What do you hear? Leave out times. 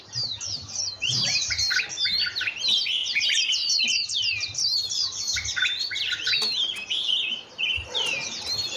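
A mixed group of caged songbirds in an aviary chirping and calling together without pause: many quick, high, overlapping notes and short whistled sweeps.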